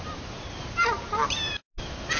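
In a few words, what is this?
goose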